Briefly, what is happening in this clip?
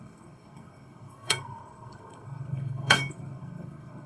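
A spoon clinking and scraping against a ceramic serving bowl as fried potato slices are spooned into it. There are a few sharp clinks.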